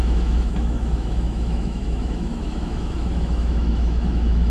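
Steady low rumble and hum of a standing Hankyu 9300 series electric train, heard from inside the car while it waits at a station platform.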